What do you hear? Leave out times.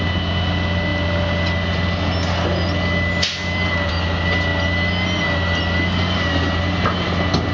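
Grapple truck's engine and hydraulic crane running steadily, with a high, steady whine over a low hum and a few faint knocks as the grapple handles debris.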